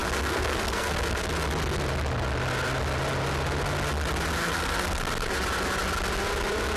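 IAME X30 125cc two-stroke kart engine heard onboard over wind rush, with other karts' engines close by. Its revs fall from about a second in, stay low, then climb again from about four seconds in as the kart comes off and back onto the throttle.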